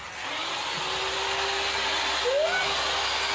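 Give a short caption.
Electric demolition hammer with a chisel bit chipping ceramic wall tiles.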